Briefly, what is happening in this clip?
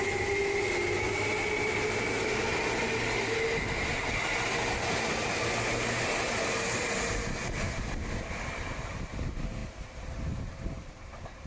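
Seibu 2000-series electric train pulling away and accelerating.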